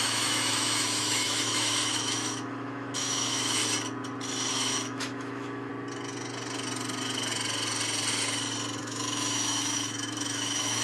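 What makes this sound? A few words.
wood lathe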